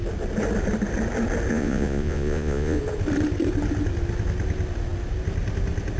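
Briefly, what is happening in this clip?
Open-air paintball field noise on a player's body-worn camera.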